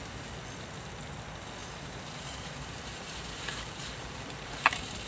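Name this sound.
sizzling food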